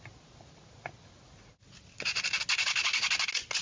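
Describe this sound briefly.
A rag rubbing briskly over a Honda distributor's metal housing.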